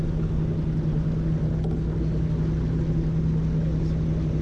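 Boat motor running steadily: a constant low hum over a rumble.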